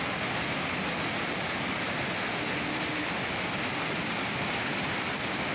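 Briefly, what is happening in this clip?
Sakaika Falls, a large waterfall in heavy brown flood, rushing over its drop in a loud, steady, unbroken roar of water.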